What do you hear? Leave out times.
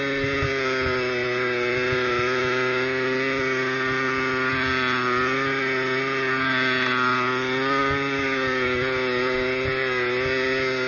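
Honda MTX 125 single-cylinder two-stroke enduro motorcycle engine under way at steady revs.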